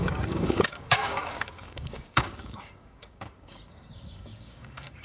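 Stunt scooter wheels rolling on concrete, with several sharp clacks as the scooter lands and strikes the ground during tricks.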